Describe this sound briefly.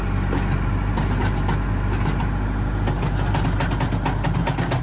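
LS Plus 80 tractor's diesel engine running steadily.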